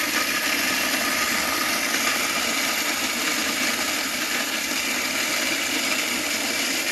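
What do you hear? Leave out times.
Electric plate-type corn mill running steadily, its motor turning two grinding plates that crush dry corn into coarse cornmeal. A constant, even grinding noise with a steady motor hum.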